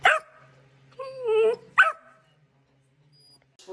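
Puppy barking: two short, sharp yaps about a second and a half apart, with a longer, drawn-out bark between them.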